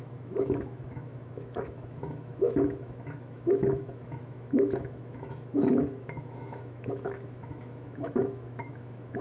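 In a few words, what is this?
swallowing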